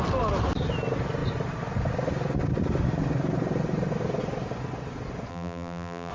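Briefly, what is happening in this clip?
Wind rumbling on the microphone.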